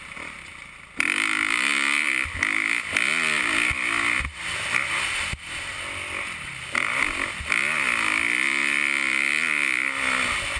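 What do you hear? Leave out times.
Motocross bike engine revving hard and backing off again and again, its pitch rising and falling through the lap.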